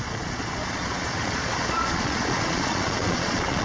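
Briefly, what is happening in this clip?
Shallow stream rushing over stones, growing steadily louder as the bicycle rolls toward it over gravel.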